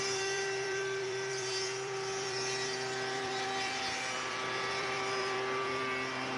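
Unique Machine & Tool door-making machine running, a steady motor hum with one strong constant tone over an even hiss.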